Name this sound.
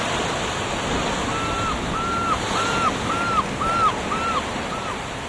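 ocean waves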